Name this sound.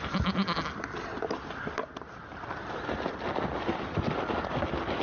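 goat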